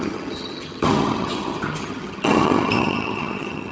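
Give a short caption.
Indoor tennis rally: the ball being struck off racket strings and bouncing on the hard court, about five sharp hits each trailing off in the echo of the hall.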